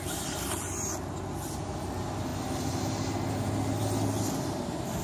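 Steady rumble of road traffic, with a brief hissing whoosh about half a second in and another near the end.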